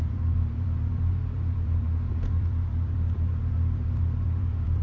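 Steady low hum of background noise with no speech, and one faint click just after the start.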